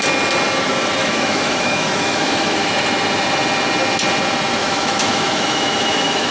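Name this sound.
machinery hum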